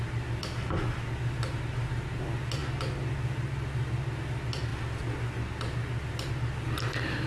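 Scattered, irregular clicks of a computer mouse, about one or two a second, over a steady low hum.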